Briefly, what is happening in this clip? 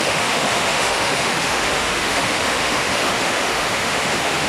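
Steady rain falling: a constant, even hiss with no single drops standing out.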